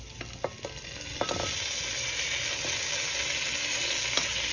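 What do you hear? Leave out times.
Seared chicken pieces sizzling in hot oil as they are laid into an enamelled pot with garlic, onion and ginger.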